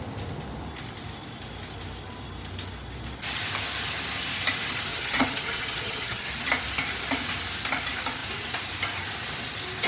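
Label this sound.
frying food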